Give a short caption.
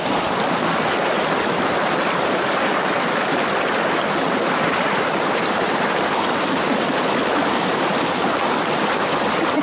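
A small creek running over rocks, a steady, even rush of flowing water.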